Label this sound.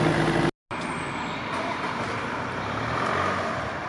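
vehicle engine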